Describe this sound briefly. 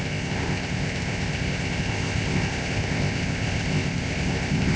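Off-road 4x4 vehicle's engine revving in repeated surges.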